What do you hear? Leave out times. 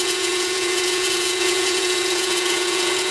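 Drill press spinning an end mill at about 1900 RPM and milling a slot in mild steel: a steady machine whine with a strong single tone over cutting noise.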